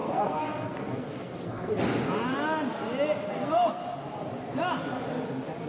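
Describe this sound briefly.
Table tennis balls clicking off paddles and tables during doubles rallies.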